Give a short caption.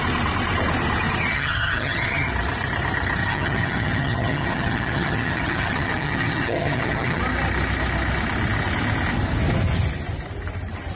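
Eicher truck's diesel engine idling steadily.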